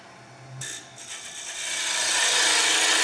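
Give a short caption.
Turning tool cutting a spinning wooden blank on a wood lathe, a loud continuous shaving noise. It comes in five long passes broken by four brief pauses where the tool comes off the wood.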